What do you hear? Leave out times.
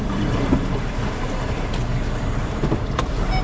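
Engine running with a steady low rumble, heard from inside a car's cabin.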